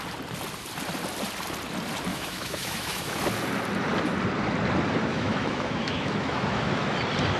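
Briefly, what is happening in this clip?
Ocean surf and wind on an open shore: a steady wash of waves that slowly grows louder.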